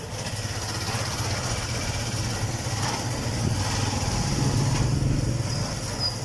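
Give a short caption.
Small motorcycle engine running steadily while riding along a street.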